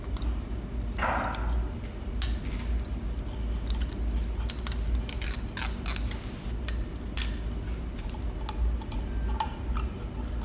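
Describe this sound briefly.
Light, irregular clicks and taps of hands and tweezers handling thread and the metal thread guides of a Juki MO-6700DA serger during threading.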